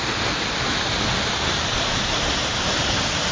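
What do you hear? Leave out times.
Waterfall pouring over a rock ledge: a steady rush of falling water.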